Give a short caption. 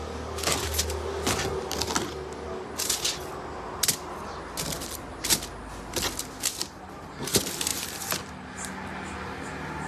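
Hairdressing scissors snipping through hair: a dozen or so short, sharp snips at an irregular pace, over a steady low hum.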